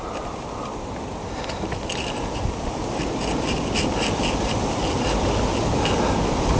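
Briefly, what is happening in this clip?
Wind buffeting the microphone: a low, rumbling noise that slowly grows louder.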